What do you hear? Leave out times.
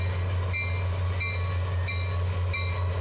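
ACE F40PH-3C diesel locomotive pulling a commuter train into a station, its engine a steady low drone.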